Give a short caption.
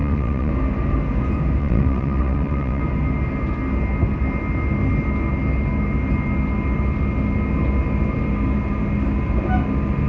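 Interior running noise of a ScotRail Class 334 electric multiple unit in motion, heard from inside the passenger saloon: a steady low rumble of wheels on the track, with a steady high whine throughout.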